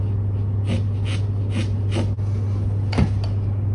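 Graphite pencil scratching on primed canvas: a handful of short, separate strokes over a steady low hum, with a sharper tap a little past three seconds in.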